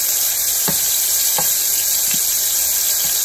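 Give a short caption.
Cubed, seasoned steak frying in hot oil in a skillet, stirred with a slotted metal spatula: a steady sizzle, with a few sharp clicks now and then.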